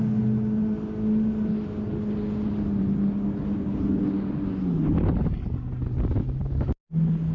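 Yamaha FX HO WaveRunner jet ski engine running at speed with a steady whine, over wind on the microphone and rushing water. A little past halfway the engine note falls and then holds at a lower steady pitch.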